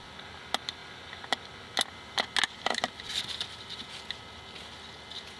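Footsteps crunching over dry leaves and twigs while walking with a camcorder: scattered sharp clicks, a quick cluster of them about two seconds in, then a rougher crunching stretch, over a steady hiss.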